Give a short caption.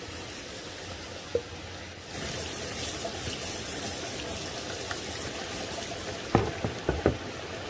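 Water running from a spout into a plastic basin, with a few sharp knocks and splashes along the way.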